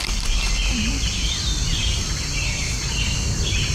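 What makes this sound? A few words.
twigs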